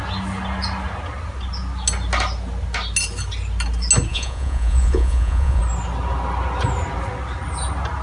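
Small engineer's lathe running slowly with a steady low rumble while the cutting tool cuts a brass disc into a cam, copying a pattern. Scattered metallic clicks and clinks, the sharpest about four seconds in.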